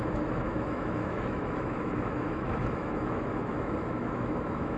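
Steady noise of a car driving along the road, with no distinct events.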